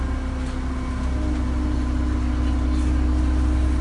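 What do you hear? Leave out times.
Bus running at low speed, heard from inside the driver's cab: a steady low rumble with a faint whine that slowly drifts in pitch.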